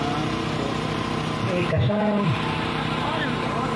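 A voice speaking briefly through a PA microphone about two seconds in, over a steady droning hum made of many level tones.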